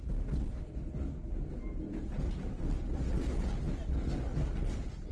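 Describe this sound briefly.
Inside an EN57 electric multiple unit running at speed: a steady low rumble of wheels on rail, with a continuous irregular clatter as the wheels cross rail joints and points.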